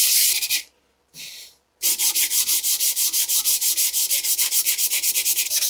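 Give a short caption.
Hand-sanding a wooden rifle stock with sandpaper on a small wooden block: quick back-and-forth rubbing strokes in runs that stop and start again several times.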